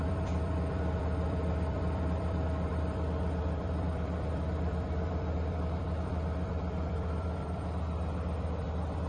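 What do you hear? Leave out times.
Hoover H-Wash 500 front-loading washing machine running on its colour cycle.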